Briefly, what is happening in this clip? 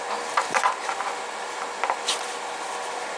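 Handling noise: a few light clicks and taps as a flat lithium pouch battery and a small circuit board are moved and set down on a tabletop.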